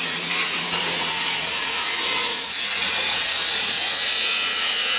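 A handheld power saw cutting through an old truck exhaust pipe to take off the slide-on exhaust tips. The cut makes a steady, loud noise that does not break.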